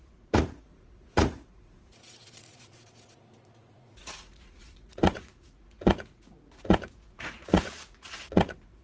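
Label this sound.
vacuum tube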